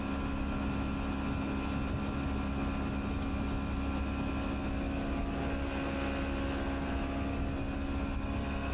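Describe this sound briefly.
Outboard motor running steadily at part throttle, pushing a small aluminum boat across the water.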